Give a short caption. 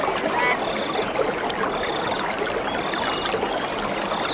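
Water of a rocky stream below a waterfall running steadily over stones, an even rushing.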